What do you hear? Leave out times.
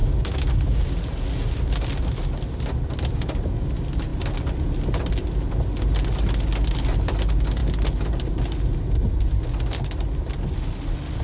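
Heavy rain hitting the roof and windshield of a moving car, heard inside the cabin as many small hits over a steady low road rumble.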